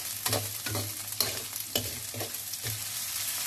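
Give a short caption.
Sliced onions and pounded chili-garlic paste sizzling in hot oil in a metal wok.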